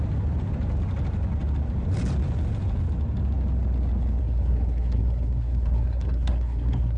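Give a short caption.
Old rat rod pickup truck's engine running loud at road speed, heard from inside the cab with road and wind noise. The engine note shifts a few times as it drives.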